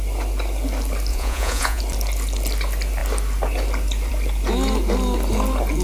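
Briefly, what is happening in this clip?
Close-up eating sounds of two people eating rice, stew and fried plantain with their hands: wet chewing, lip smacks and small clicks, over a steady low hum.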